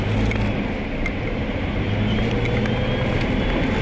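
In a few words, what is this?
bus engine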